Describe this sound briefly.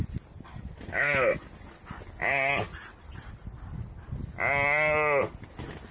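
A gemsbok oryx giving repeated wavering distress bleats while African wild dogs pull it down and bite it. There are four or five calls.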